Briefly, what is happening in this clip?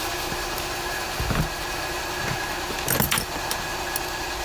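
Steady mechanical hum with a few sharp clicks and knocks from a small plastic fuel pump and hand tools being handled.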